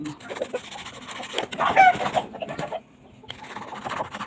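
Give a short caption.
Chickens clucking.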